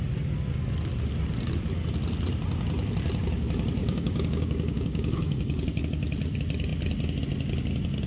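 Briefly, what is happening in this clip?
Motorcycle engines running at low speed in steady traffic, a deep continuous rumble.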